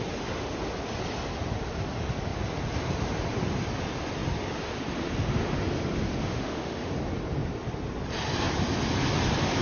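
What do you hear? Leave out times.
Wind buffeting the microphone in gusts over a steady rushing of wind and sea, with no engine or horn to be heard.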